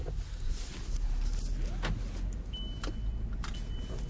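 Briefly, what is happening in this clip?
Steady deep road and engine rumble inside a moving car, with rustling and clicks as the camera is handled against a bag or coat.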